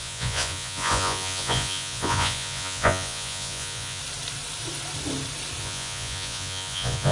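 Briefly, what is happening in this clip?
Curry base frying and sizzling in hot oil in a pan while it is stirred, with the spoon knocking and scraping against the pan several times.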